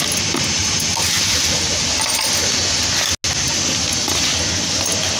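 Glass bangles clinking lightly in short, irregular clicks as hands scoop loose soil and press it into a plastic pot around a plumeria cutting, with soft scraping of the soil.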